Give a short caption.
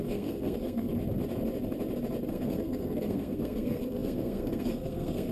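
An ASK-21 glider on its aerotow take-off roll across grass. A few knocks and rattles come first.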